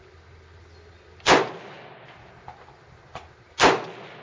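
Two shots from a scoped AR-style semi-automatic rifle fired off a bench rest, a little over two seconds apart, each followed by a short echo.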